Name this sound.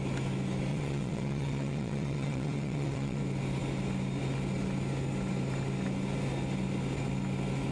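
jet engine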